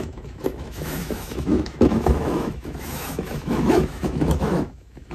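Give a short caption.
Drone packaging being handled by hand: irregular rubbing and scraping, with short runs of rapid clicks and a few light knocks.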